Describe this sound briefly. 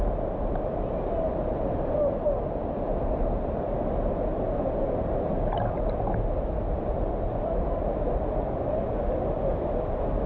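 A waterfall and the river below it rushing steadily, picked up close to the water as a low, even rush.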